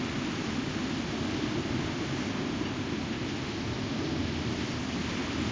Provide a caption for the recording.
The sound of a beach in Noirmoutier in September 2022. Recorded by me on a Tascam DR-05.